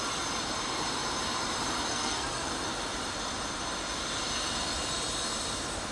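NIR class 201 diesel-electric locomotive running light engine, its turbocharged EMD 710 two-stroke V12 giving a steady rumble with a high whine on top.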